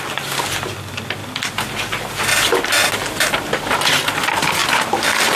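Paper sheets rustling and being shuffled on wooden desks, with a sharp click about one and a half seconds in and a dense run of crackling, rustling handling noise through the second half.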